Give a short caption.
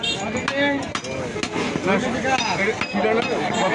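A heavy cleaver chopping beef on a wooden log chopping block.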